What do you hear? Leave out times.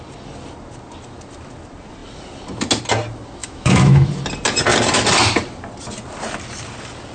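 Kitchenware being handled: a stainless steel mixing bowl and a plastic colander knocked, set down and shifted, giving scattered clinks and knocks with a few short rustling, scraping bursts as the fish are worked in flour.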